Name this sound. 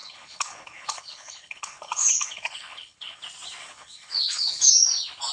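birds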